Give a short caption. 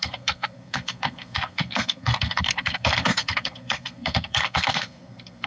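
Typing on a computer keyboard.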